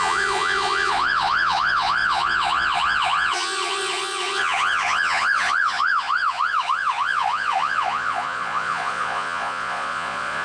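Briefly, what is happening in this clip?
Fire engine sirens passing: a slow rising-and-falling wail.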